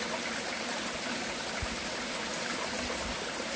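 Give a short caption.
Steady rush of flowing water.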